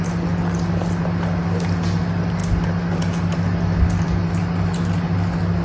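Pet macaques picking food from woven bamboo trays and eating it: faint, scattered small clicks and rustles of fingers on the bamboo, and chewing, over a steady low hum.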